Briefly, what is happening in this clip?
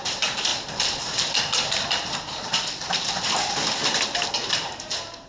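Airsoft gunfire in an indoor field.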